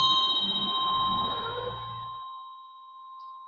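A metal hand bell struck once, ringing with a clear high tone that fades slowly over a few seconds, its level wavering quickly as it dies away.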